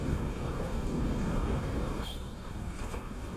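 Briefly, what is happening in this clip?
Bajaj Pulsar NS200 motorcycle under way, its engine running beneath loud, steady wind rush on the rider's microphone.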